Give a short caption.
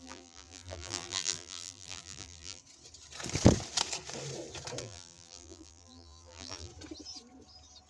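Domestic pigeons cooing in their nest boxes.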